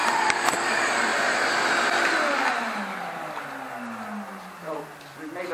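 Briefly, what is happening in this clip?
DeWalt jobsite table saw switched on, running at full speed while a small wooden block is cut off.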